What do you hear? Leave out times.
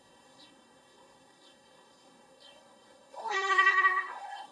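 A donkey starts to bray.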